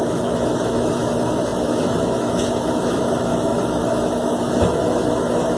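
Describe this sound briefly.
Consul Maré CWL10 top-loading washing machine on its spin cycle: the motor hums steadily as the basket spins at speed.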